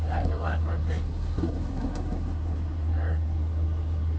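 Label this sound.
vehicle engine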